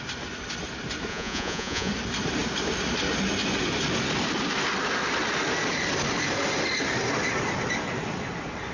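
ST48 diesel locomotive running light past at close range: engine rumble and wheels clicking over rail joints, growing louder as it nears, loudest as it passes about halfway through, then fading.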